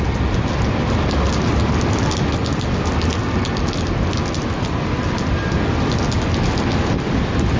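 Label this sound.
thunder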